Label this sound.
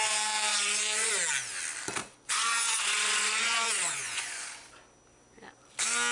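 immersion blender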